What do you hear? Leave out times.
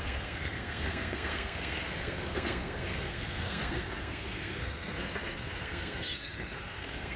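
Norfolk Southern freight train rolling past: a steady rumble of wheels over the rails.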